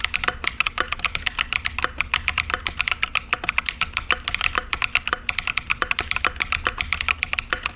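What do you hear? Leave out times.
Steady, fast typing on a mechanical keyboard fitted with Akko CS Lavender Purple tactile switches.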